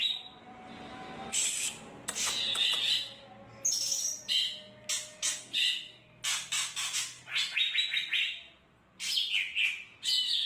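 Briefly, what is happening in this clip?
White-rumped shama and greater green leafbird giving rattling, chattering calls: bursts of sharp high notes with quick runs of repeated notes. These are the kretekan calls played to provoke caged songbirds into answering.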